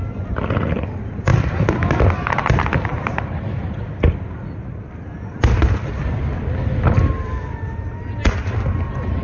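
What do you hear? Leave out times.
Aerial fireworks: separate booming shell bursts.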